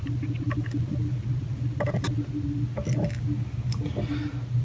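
Light metallic clicks and taps of a nut being undone with a hex key and an aluminium carriage plate being lifted off a micro lathe's cross slide, the clearest about two and three seconds in. A low steady hum runs underneath.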